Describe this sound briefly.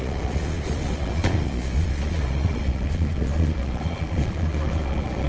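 Freight train wagons rolling past on the rails: a loud, steady low rumble of wheels and running gear.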